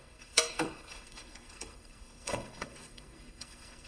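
Hands handling parts on a riding mower's engine, with no engine running: a couple of sharp clicks in the first second and a short clatter of knocks about two and a half seconds in.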